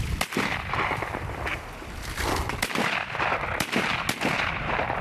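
Shotgun shots: one sharp report about half a second in, then three more in quick succession from about three to four and a half seconds in.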